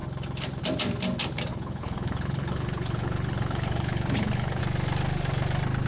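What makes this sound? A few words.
tractor engine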